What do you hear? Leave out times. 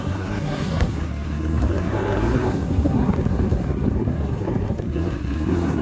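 Motocross dirt bike engine running hard through a practice lap, heard close up from a camera mounted on the bike or rider, its pitch rising and falling as the throttle is worked.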